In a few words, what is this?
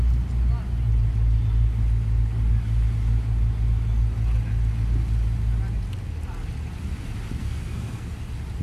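boat engine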